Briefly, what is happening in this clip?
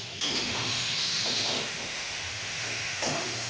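Potatoes frying and sizzling in oil in a steel kadai, while a steel spatula stirs them and scrapes and clicks against the pan.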